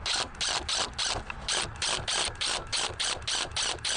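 Cordless DeWalt drill with a 1/4-inch bit drilling a hole through a plastic splitter's mounting tab, with a rapid, even clicking about four times a second over the motor's steady hum.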